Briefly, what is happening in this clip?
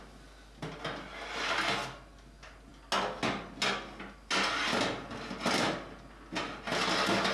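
Metal racks of a gas oven being slid and shifted on their runners.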